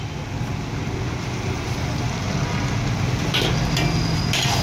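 Metal ladle and spatula clinking against a large wok as vegetable noodles are tossed, three sharp ringing clinks in the second half, over a steady low rumble.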